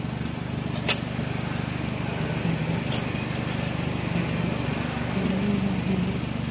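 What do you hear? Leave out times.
An engine hums steadily.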